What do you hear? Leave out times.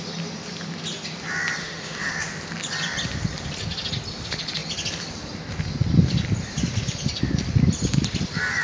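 Crows cawing: a few calls early on and a run of about four in a row before a brief cut-out.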